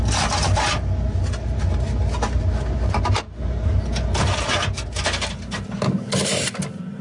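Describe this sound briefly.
Irregular scraping, rubbing and clicking from hands working on a refrigerator's evaporator coil, defrost heater and its wiring.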